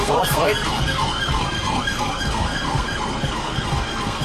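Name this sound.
police siren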